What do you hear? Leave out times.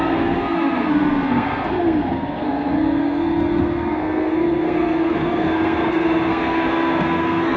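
John Deere 331G compact track loader's diesel engine running, its pitch rising and dipping again and again as it works the dirt, with its backup alarm beeping in three spells as it reverses.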